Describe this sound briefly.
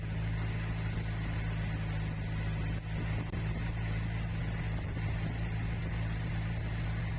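Tour boat's engine running steadily, heard from on board.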